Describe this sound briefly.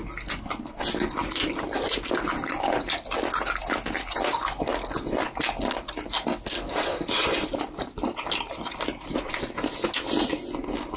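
Close-miked eating sounds of two people chewing fried chicken and saucy food: wet chewing and lip smacking with an occasional crunch, a dense run of irregular clicks.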